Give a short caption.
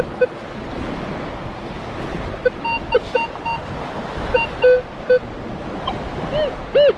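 Minelab Vanquish 540 metal detector sounding target tones: clusters of short beeps as the coil sweeps a dug hole.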